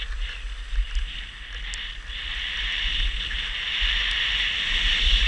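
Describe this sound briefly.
Skis sliding and scraping over packed snow in a steady hiss that grows louder as the skier picks up speed, with wind buffeting the microphone underneath.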